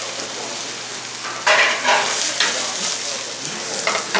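Green vegetable sticks sizzling in hot oil in a frying pan, with a few short, louder scrapes of the vegetables being moved around the pan about halfway through and again near the end.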